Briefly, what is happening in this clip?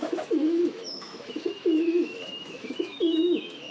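Common wood pigeon cooing in low, repeated phrases, with songbirds chirping and calling higher up over it.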